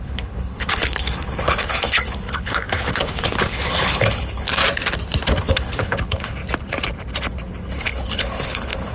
Sound effects > Other mechanisms, engines, machines
All sounds associated with a 35mm plastic microfilm scanner being loaded with microfilm, cranked, fast-forwarded and rewound. Actual research of vintage newspapers at a local library being performed for the recording.
light, reading